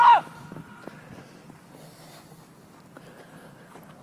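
A man's shouted call, cut off within the first half-second, then faint open-air background with a few soft, distant knocks.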